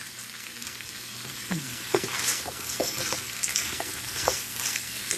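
Squash chunks, ground pork and green beans sizzling in a frying pan as they are sautéed before any broth is added. From about one and a half seconds in, a wooden spatula scrapes and knocks against the pan as it stirs.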